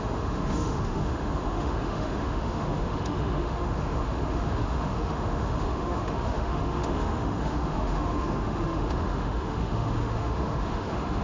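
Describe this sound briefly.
Steady low rumble of a car driving at road speed, heard from inside the cabin: engine and tyre-on-road noise.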